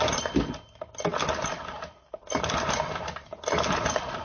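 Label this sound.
outboard recoil starter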